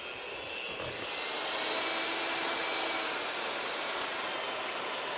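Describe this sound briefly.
Electric hand mixer running, its beaters whirring through thick cream cheese batter in a plastic bowl.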